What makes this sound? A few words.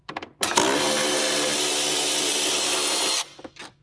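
electric ratchet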